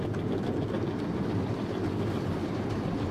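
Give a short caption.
Automatic car wash heard from inside the car: a steady loud rush of water and foam pounding the windshield and body.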